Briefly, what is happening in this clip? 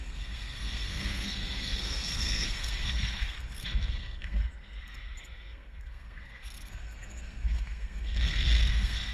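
Strong wind buffeting the camera microphone while flying a small paraglider.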